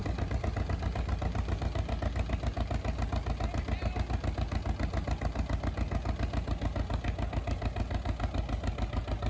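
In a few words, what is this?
tractor engine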